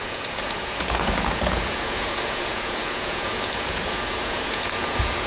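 Laptop keyboard typing: a quick run of keystrokes about a second in, then a few scattered key clicks later on, with a soft low thump near the end.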